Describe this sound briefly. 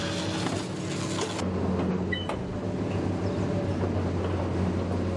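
Diesel engine and hydraulics of a car dismantling machine running steadily under load.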